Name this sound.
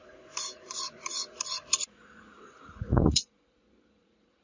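file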